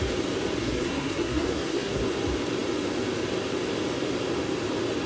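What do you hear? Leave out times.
Steady whirring hum, like a fan running, even in level with no distinct knocks or pours standing out.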